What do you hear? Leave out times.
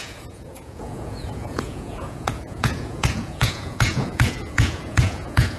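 A wooden stake being driven into the ground by steady blows.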